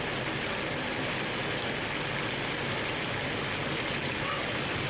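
Pork hock slices sizzling steadily in hot oil in a frying pan as they brown. A short high-pitched chirp sounds right at the end.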